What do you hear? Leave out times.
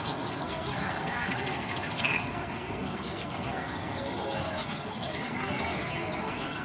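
Eurasian coot chicks peeping.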